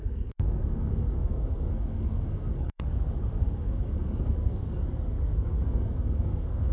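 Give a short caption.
Road and engine noise heard inside a jumbo taxi, a passenger van, as it drives: a steady low rumble.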